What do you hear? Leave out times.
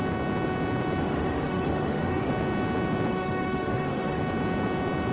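Parrot Disco fixed-wing drone's electric motor and rear propeller whining steadily at high power in fast level flight, with a constant pitch, over a heavy rush of wind noise.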